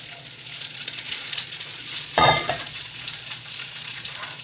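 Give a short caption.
Snow peas sizzling as they fry in toasted sesame oil in a frying pan.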